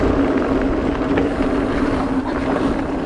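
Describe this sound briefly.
Mountain bike rolling downhill on a dirt fire road.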